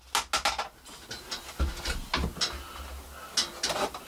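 Wooden offcuts and lengths of trim knocking and clattering together as pieces are shifted on an overhead timber storage rack. There is a quick run of sharp knocks at the start, then a few scattered knocks later.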